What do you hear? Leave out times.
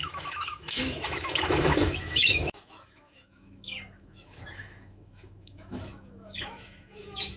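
Caged pet birds, a budgerigar and a cockatiel, chirping and squawking loudly in sharp, high calls.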